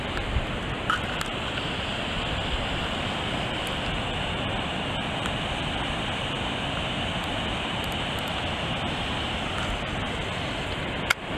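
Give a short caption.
Floodwater rushing over rocks below a lake spillway after heavy rain.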